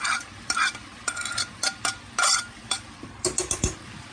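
A utensil scraping and stirring in a pan of sautéed vegetables as cooked spaghetti squash is added, in short repeated strokes. A quick run of sharp clicks from the utensil against the pan comes near the end and is the loudest part.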